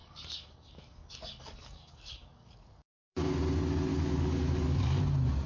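Chevrolet Camaro RS engine running loudly with a steady low idle, revved briefly twice, once about two-thirds of the way in and again near the end. Before this, after a short sudden cut, there is a quieter stretch with faint chirping.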